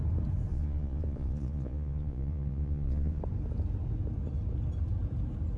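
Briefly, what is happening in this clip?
Car driving at road speed, heard inside the cabin: a steady low rumble of engine and tyre noise.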